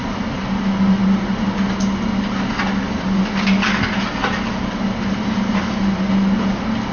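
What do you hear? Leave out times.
A steady low room hum.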